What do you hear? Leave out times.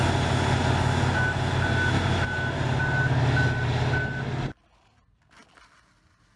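Heavy mining machinery, a giant wheel loader working with a haul truck, running with a steady loud engine drone.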